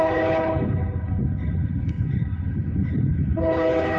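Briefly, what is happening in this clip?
Freight locomotive's air horn sounding two long blasts of a grade-crossing signal.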